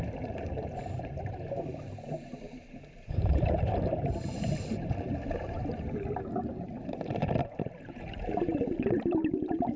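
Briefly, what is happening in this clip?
Scuba divers breathing through their regulators underwater, heard through an underwater camera housing: a constant bubbling rumble.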